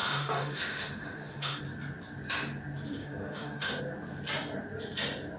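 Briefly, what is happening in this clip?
Manual toothbrush scrubbing teeth: a short stretch of steady brushing.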